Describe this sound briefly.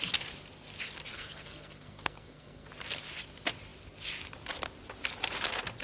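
Fanfold continuous-form computer printout paper rustling and crinkling as it is leafed through, in short irregular crackles, over a faint low steady hum.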